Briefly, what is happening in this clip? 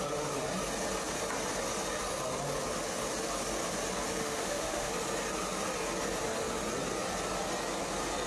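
Handheld hair dryer running steadily and loudly, an unbroken rush of blown air with a steady motor tone, as it blow-dries long hair.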